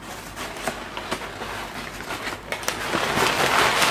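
Crumpled packing paper rustling and crinkling as it is pulled out of a cardboard box, with scattered small crackles, growing louder in the second half.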